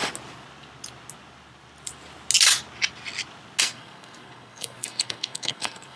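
Hands handling an iPod touch and its plastic packaging: a short rustle at the start, two loud sharp clicks about two and three and a half seconds in, then a string of lighter clicks and taps.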